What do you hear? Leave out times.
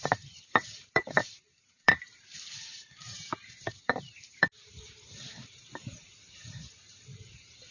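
A stone roller crushing dry roasted split chickpeas on a flat grinding stone.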